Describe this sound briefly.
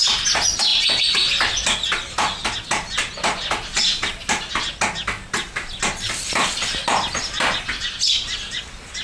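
Bajra millet dough being slapped between the palms to shape a rotla: a long run of short, quick pats.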